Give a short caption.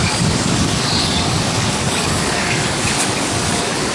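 Steady outdoor background noise.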